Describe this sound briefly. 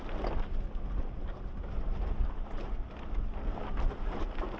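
Lifted R50 Nissan Pathfinder's engine running steadily at low speed on a rocky climb, with irregular crackling knocks from the tyres rolling over loose rock.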